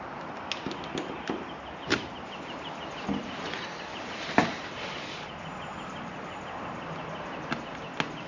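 New car carpet being handled and laid over a bare steel floor pan: scattered soft knocks and taps, the loudest about halfway through, over a steady background hiss.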